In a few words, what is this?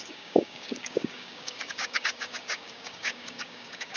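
magpie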